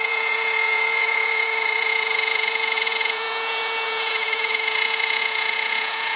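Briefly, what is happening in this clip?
DeWalt plunge router with a 1/4-inch straight bit running at full speed, cutting a 3-inch circle through American chestnut on a circle jig.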